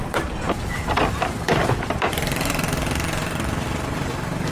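Plastic tubs knocking several times against a metal hand truck as it is loaded, then the hand truck rolling over gravel with a steady rattle.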